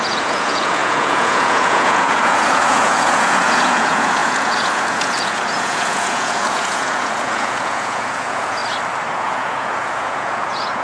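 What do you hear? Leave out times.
A vehicle passing on a road.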